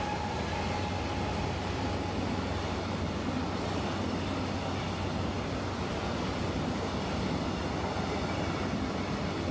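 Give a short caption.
Container freight train of JR Freight Koki 107 flat wagons rolling past at low speed as it pulls out of the station, a steady rumble of wheels on rail.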